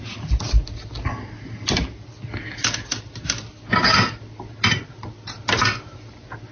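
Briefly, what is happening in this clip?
Scattered clicks and knocks of a coax cable with a metal PL259 connector being turned and set into a pair of steel slip-joint pliers.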